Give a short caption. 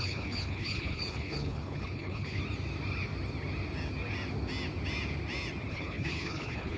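Dawn chorus of many birds chirping and calling over one another throughout, with a low steady rumble of distant motor traffic underneath.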